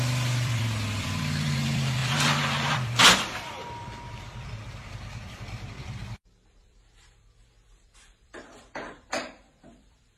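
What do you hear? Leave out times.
A classic Ford Mustang's engine revving up and down as the car climbs a transporter ramp.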